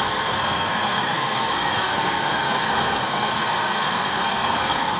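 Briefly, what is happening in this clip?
Heat gun blowing steadily on the edge of an iPad mini screen to soften the adhesive under the glass.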